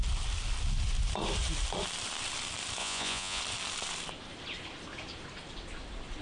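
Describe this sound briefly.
Eggplant and pork cracklings sizzling in an iron wok as the sauce cooks down.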